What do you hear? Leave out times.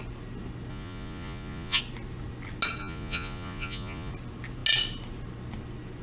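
A fork clinking and scraping against a plate a few times.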